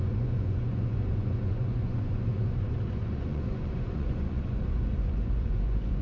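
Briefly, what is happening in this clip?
Steady low drone of a semi truck's engine and tyre noise heard from inside the cab while driving at highway speed.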